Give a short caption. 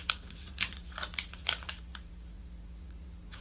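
A sheet of paper being folded and creased by hand into a paper airplane wing: scattered crinkles and sharp crackling taps.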